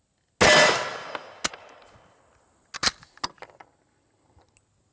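A single shot from an M1 carbine in .30 Carbine, with a long ringing decay, followed about two and a half seconds later by a few sharp metallic clacks as the carbine's action is worked by hand: the rifle failing to cycle, with a stuck case, on Aguila ammunition.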